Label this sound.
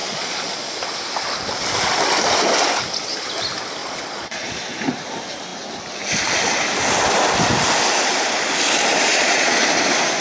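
waves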